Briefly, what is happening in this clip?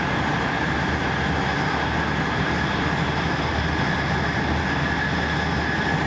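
A train running at high speed, heard from the gap between two coupled rail vehicles: steady rumble and rush of wheels on rail and air.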